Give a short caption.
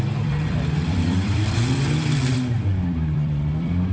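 Several compact demolition derby cars' engines revving, their pitch rising and falling over and over as they run against each other.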